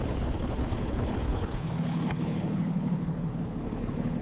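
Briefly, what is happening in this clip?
Diesel engine of a 2013 Freightliner crane truck, heard with the hood open.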